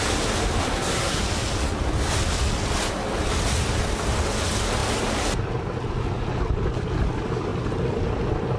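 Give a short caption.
Wind buffeting the microphone over water, with the wash of waves and a boat's low rumble.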